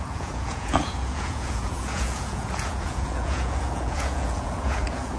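Soft footsteps on a grass lawn over a low, steady background rumble, with a couple of faint clicks, the clearest about half a second in.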